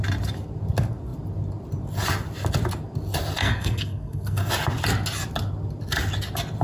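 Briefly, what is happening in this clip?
Kitchen knife slicing raw potatoes on a wooden cutting board.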